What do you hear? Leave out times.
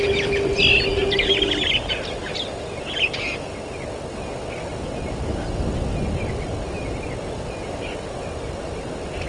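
Birds calling.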